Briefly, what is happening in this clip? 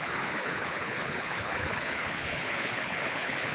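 A waterfall's steady rush, the water pouring down a rock face into a shallow pool.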